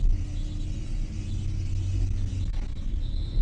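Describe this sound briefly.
LiAZ-4292.60 city bus under way, heard from inside the passenger cabin: a steady low rumble of engine and road.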